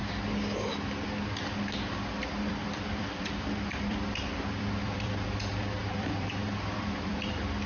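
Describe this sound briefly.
Person eating papaya salad with grilled pork.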